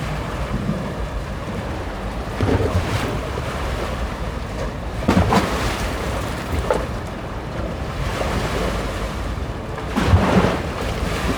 Thames waves on steps to the beach as the tide rises, Hopton St, London, UK - Thames waves on the steps to the beach as the tide rises
Greater London, England, United Kingdom, 16 May 2022